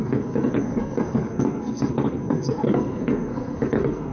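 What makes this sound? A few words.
fireworks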